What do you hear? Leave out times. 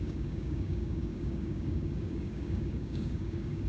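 Steady low cabin rumble of a Boeing 737-800 airliner on approach with flaps extended: engine and airflow noise heard from a seat over the wing.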